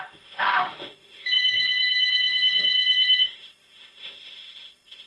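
Telephone ringing: one steady ring lasting about two seconds, starting about a second in.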